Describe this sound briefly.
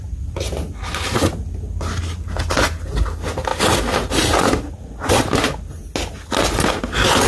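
Clear adhesive tape being peeled and torn off a cardboard packaging insert, in irregular short rips and scratchy rasps with a few sharper snaps, as cords are freed from the board.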